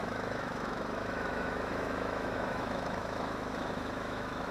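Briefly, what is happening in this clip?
ATV engine running as the quad drives along a dirt trail.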